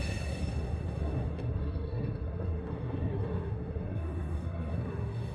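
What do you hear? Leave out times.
Double-stack intermodal freight train rolling past.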